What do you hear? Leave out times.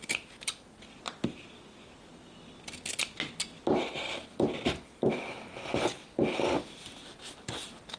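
Scissors snipping a paper shoe pattern, with paper being handled.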